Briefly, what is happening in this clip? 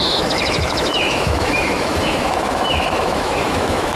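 Outdoor ambience that starts suddenly a moment in: a steady rushing hiss under birds chirping over and over.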